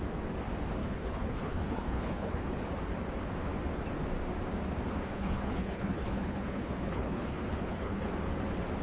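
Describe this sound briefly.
Steady low engine rumble of a passing ultra-large container ship and its escort tug, with a faint hum, mixed with wind on the microphone and water noise.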